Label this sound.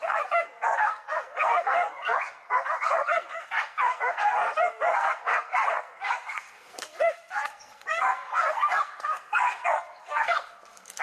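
dog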